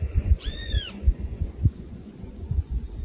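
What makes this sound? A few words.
animal call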